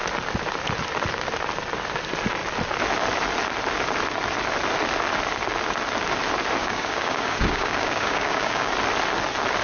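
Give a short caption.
Steady rain pattering on a surface, with three louder single taps spread through it.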